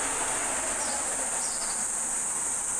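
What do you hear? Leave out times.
Steady high-pitched buzz of cicadas over street ambience.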